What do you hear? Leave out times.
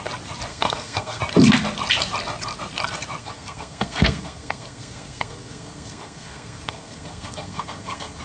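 Dogs panting while a grilled chicken leg is torn apart by hand, with many small crackling, tearing clicks.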